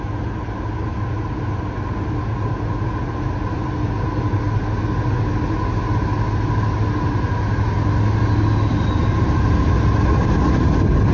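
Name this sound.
train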